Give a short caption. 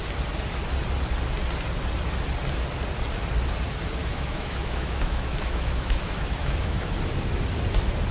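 Steady rain falling, with thunder.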